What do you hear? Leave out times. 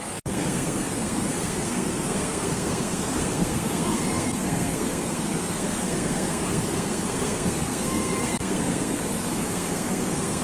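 A flash-flooded river rushing in a steady, unbroken noise of churning water.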